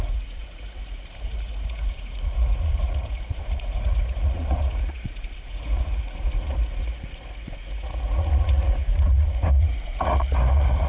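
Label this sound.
underwater water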